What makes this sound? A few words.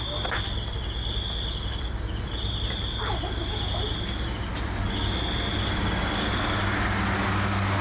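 insects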